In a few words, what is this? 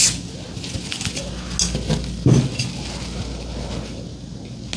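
hairspray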